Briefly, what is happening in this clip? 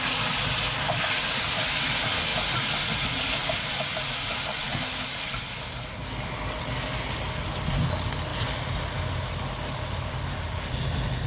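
Pork belly sizzling as it fries in a hot stainless steel pot, starting abruptly.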